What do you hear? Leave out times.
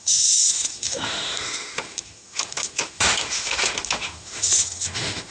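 Irregular clicks, taps and rubbing close to the microphone as the phone is handled and buttons on the Canon C5535 copier's keypad are pressed.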